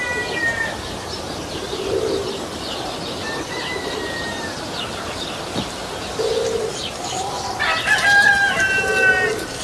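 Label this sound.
rooster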